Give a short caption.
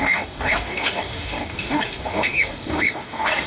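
Pigs calling: many short, high squeaks with some lower grunts.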